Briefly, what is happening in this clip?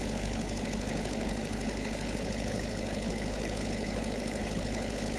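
Four-cylinder diesel engine idling steadily with its rocker cover removed.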